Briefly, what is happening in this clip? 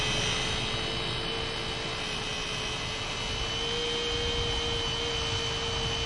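High-pitched electric motor whine from RC drag cars.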